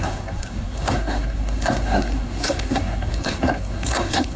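Chef's knife chopping culantro leaves on a bamboo cutting board: a series of sharp knocks of the blade on the wood, uneven, about one or two a second, coming quicker near the end.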